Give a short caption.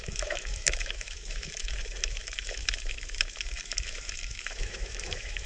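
Underwater sound picked up by a submerged camera: a steady low rumble and hiss of moving water.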